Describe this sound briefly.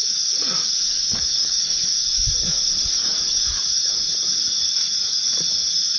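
Steady, high-pitched buzzing chorus of cicadas, unbroken throughout.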